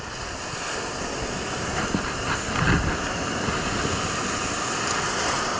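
Surf washing on the beach with wind buffeting the microphone; the rushing swells to its loudest about two and a half seconds in, then holds steady.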